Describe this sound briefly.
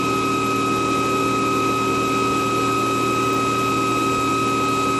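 Stepper motors of a CNC hot-wire foam cutter driving the wire carriages slowly upward.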